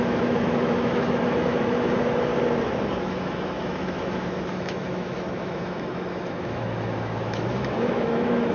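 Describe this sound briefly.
Road noise and engine hum inside a moving vehicle.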